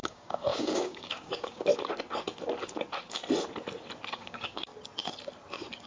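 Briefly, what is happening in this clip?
Close-miked slurping and wet chewing of thick, sauce-coated potato noodles, full of small sticky clicks.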